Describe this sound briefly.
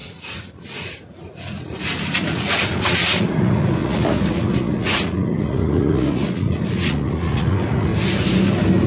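Fabric rustling as lace and brocade pieces are handled and shifted on a table, with scattered short taps and knocks.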